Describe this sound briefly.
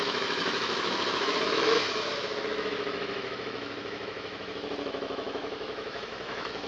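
Suzuki SV650's 645 cc V-twin engine running while riding.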